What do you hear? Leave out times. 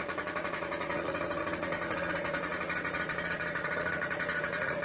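Lambretta LI scooter's single-cylinder two-stroke engine running steadily, a rapid even pulsing from the exhaust.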